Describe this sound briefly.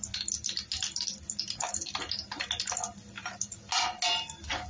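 A steel spoon stirring kuzhambu vadam (sun-dried lentil dumplings) as they fry in a little ghee and oil in a stainless steel pan.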